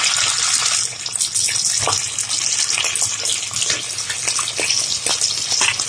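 Wet onion paste frying in hot ghee and oil in a kadai: a steady sizzle with many small crackles and pops.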